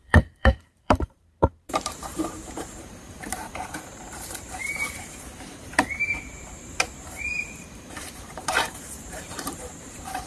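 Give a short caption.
Hatchet chopping a notch into a wooden log.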